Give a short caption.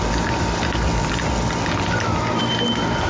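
Hot oil sizzling and crackling in a frying pan as breaded mozzarella sticks fry.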